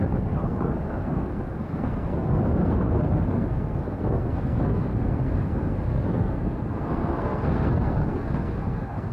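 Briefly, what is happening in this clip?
Wind rushing over the microphone of a moving motorbike, with the bike's engine running underneath; the noise swells and eases as the ride goes on.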